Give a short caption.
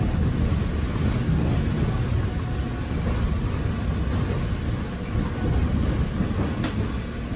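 Interior of a Metra Electric Highliner electric multiple-unit car under way.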